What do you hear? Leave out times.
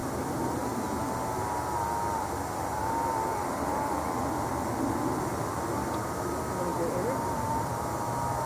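Steady low rumble of distant engine noise with a thin, wavering high whine running through it.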